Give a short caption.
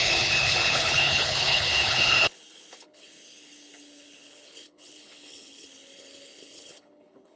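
Cordless drill spinning a wire wheel brush, scrubbing carbon out of the combustion chambers of a 6.1 Hemi aluminium cylinder head.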